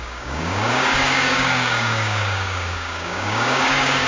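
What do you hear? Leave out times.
Datsun redi-GO's three-cylinder petrol engine revved through its newly fitted AZ Performance valvetronic exhaust during a sound check: idling.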